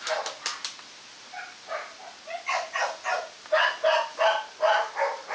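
Rottweiler puppies barking and yipping in play: a few scattered short barks, then a quick run of about nine short barks in the second half.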